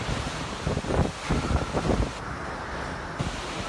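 Hurricane winds gusting around the building: a steady rushing noise with irregular low thumps and rumbles, and a faint thin whistle near the end.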